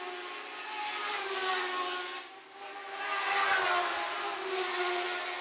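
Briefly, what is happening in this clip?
Several Lightning Sprint race cars running laps on a dirt oval, their engines revving up and down through the corners and straights.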